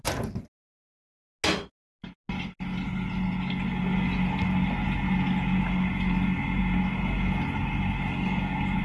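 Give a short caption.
Power cord being pushed into the IEC socket of a Benchy benchtop glycol chiller, with a few short knocks and clicks.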